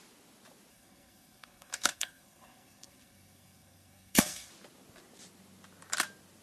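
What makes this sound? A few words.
air rifle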